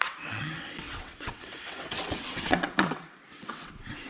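Unboxing noises: cardboard and foam packaging rustling, with a string of small knocks and clicks as a clear plastic food processor bowl is lifted out of its box.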